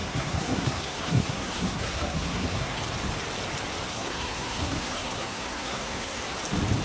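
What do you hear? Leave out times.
Steady rain.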